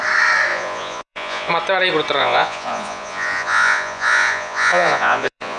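Crows cawing several times in short calls, with a person's voice heard among them; the sound cuts out briefly twice.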